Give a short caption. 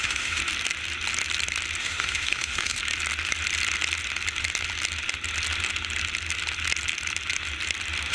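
Steady rushing noise of wind and rain, with tyres on wet asphalt, heard from a motorcycle riding in the rain, and a low rumble underneath.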